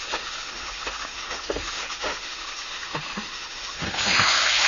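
A few faint knocks, then water starts pouring and splashing about four seconds in, running on steadily.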